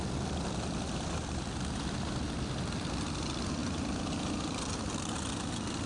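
A procession of motorcycles, mostly large cruiser and touring bikes, riding past one after another, their engines blending into a loud, steady low drone.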